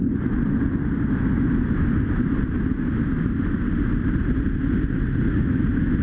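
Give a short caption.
Dirt bike engine running steadily under way, mixed with wind rushing over the helmet-mounted camera.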